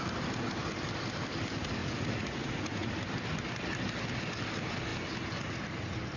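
OO gauge model freight wagons rolling past on the track, a steady rolling noise of small metal wheels on rail. It eases off a little near the end as the last wagon goes by.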